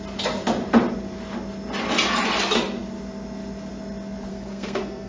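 Knocks and a brief scraping rattle of a wire-mesh air-fryer tray being fetched and handled in a kitchen: two knocks near the start, a scraping clatter about two seconds in, and two more knocks near the end.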